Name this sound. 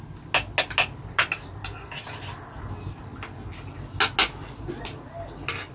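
rooster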